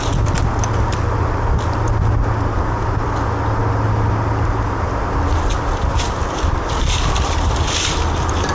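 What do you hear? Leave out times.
Tree-climbing gear in use: boots stepping onto metal climbing sticks and rope aiders, giving scattered clicks, knocks and scrapes against the trunk, over a steady low rumble.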